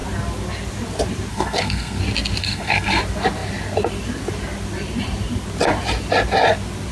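Knife slicing tomato on a cutting board: a few faint knocks of the blade meeting the board, the sharpest about five and a half seconds in.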